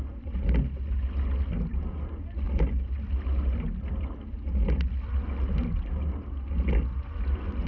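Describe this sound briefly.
Racing quadruple scull rowing at about 28 to 30 strokes a minute.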